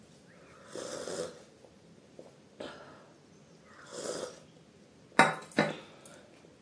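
Two slurping sips of tea from a stainless-steel tumbler, then two sharp clicks as the metal tumbler is set down on the table.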